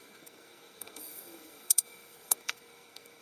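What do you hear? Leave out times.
A thick glass champagne bottle clicking and knocking as it is handled in a sink. There is a short hiss.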